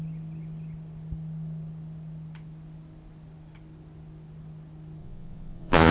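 A steady low hum, then a single shot from a Barrett .50 BMG rifle near the end: a sudden, very loud blast that rings out.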